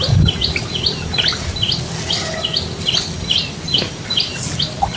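A small bird chirping over and over, about three short high chirps a second, with a soft low thump about half a second in.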